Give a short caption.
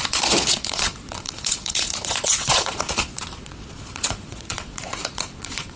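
Foil trading-card pack wrapper being torn open and crinkled in several bursts of crackling, with a few sharp taps between them.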